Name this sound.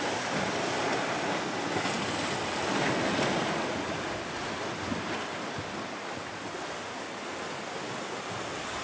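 ocean waves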